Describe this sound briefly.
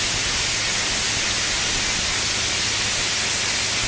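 Loud, steady industrial hiss.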